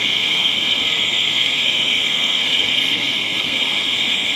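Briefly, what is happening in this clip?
Steady chorus of night-singing insects, a continuous high-pitched drone that does not let up.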